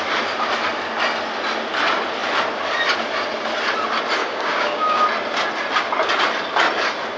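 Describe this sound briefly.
A heavy freight train's wagons loaded with steel coils roll steadily past, with a continuous rumble and an irregular clatter of wheels clicking over the rail joints.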